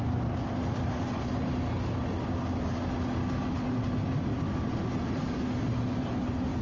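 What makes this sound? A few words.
freight train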